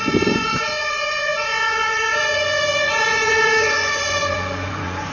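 Two-tone siren of a SAMU emergency car, alternating steadily between two pitches and stopping about a second before the end.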